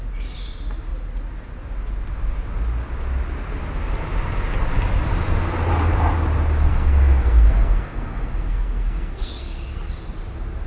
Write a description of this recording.
Brussels, Rue Bosquet, birds in a cage